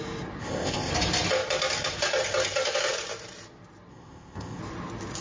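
Coin changer dispensing change: the mechanism runs up about half a second in, then coins clatter one after another into the metal return tray for nearly two seconds. A single short clink follows near the end as the coins are picked out.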